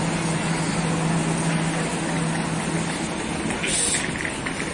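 Passenger express train pulling out of the station: a steady rumble of the coaches rolling past, with a low hum that fades about three seconds in. Around four seconds in comes a short burst of hiss and clicking.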